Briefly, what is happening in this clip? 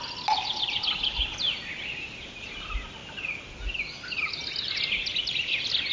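Many small songbirds singing and chirping at once in a spring woodland chorus, with dense overlapping trills.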